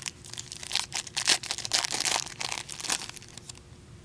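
A hockey trading card pack's wrapper being torn open and crinkled by hand: a dense run of crackles and rips lasting about three seconds.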